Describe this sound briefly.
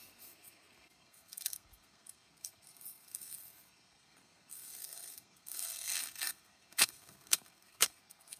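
Fibrous strips being torn and peeled from cut plant stalks: several rasping tears, with sharp loud snaps in between.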